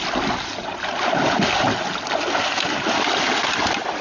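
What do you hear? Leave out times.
Water splashing and churning as a silver (coho) salmon thrashes in a landing net and a wader steps through shallow river water.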